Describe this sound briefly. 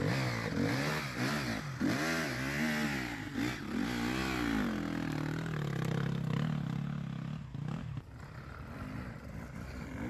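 Enduro dirt bike engines revving up and down with the throttle as the bikes pick their way one after another along a rough, muddy track, with clatter from the bikes over the ground.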